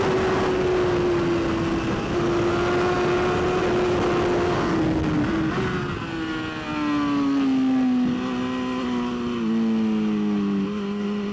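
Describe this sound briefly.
BMW S1000RR superbike's inline-four engine running hard on track.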